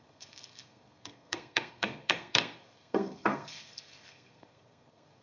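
Claw hammer tapping push pins into a wooden frame through stretched fabric: five quick taps, then two heavier ones after a short pause.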